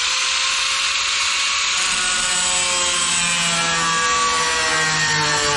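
A handheld electric power tool spins up with a rising whine, then runs steadily. Its pitch sags from about halfway through as it cuts into the steel legs of a galvanized, polymer-coated raised bed.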